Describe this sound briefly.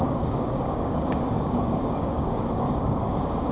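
Steady low rushing noise.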